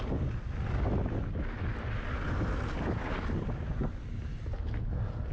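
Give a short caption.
Wind buffeting the microphone of a camera on a mountain bike in motion, over the hiss of tyres rolling on a dirt trail, with scattered knocks and rattles from the bike going over bumps.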